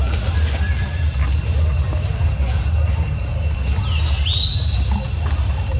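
A single short, high squeal from a baby monkey about four seconds in; the call dips in pitch, then rises and holds. A steady low hum runs under it.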